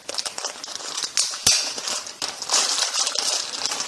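Clear plastic bag crinkling as hands open it and slide a handheld recorder out, with two sharp snaps about one and a half seconds in.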